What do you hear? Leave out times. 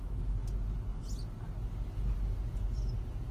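Tracked carrier's 2.2-litre Perkins turbo diesel idling steadily, heard from inside the cab.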